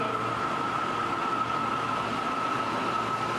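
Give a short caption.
An Osaka Metro Midosuji Line subway train pulls into the station and slows to a stop.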